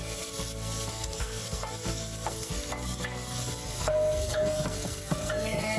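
Chopped garlic sizzling as it hits hot olive oil in a stainless steel pot, with a wooden spoon stirring it around.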